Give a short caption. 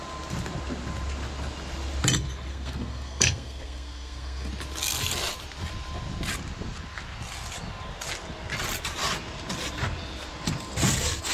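Bricklaying trowels working mortar against solid concrete blocks and a mortar board: a string of short scrapes and knocks over a steady low rumble.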